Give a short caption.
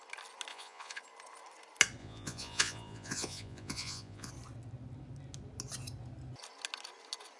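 A metal spoon scrapes and clicks against a stainless steel mixing bowl as cookie dough is stirred.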